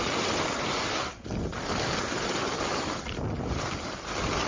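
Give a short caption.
Skis hissing and scraping over groomed snow in a steady run of turns.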